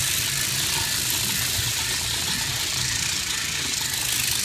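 Antique hand-cranked sheep shearing machine driving a Chicago Flexible Shaft (Stewart No. 7) handpiece, running steadily as it is cranked while the handpiece cuts through a sheep's fleece.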